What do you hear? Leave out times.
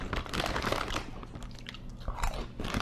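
A man chewing a mouthful of Ruffles potato chips, with continuous loud, crunchy chewing.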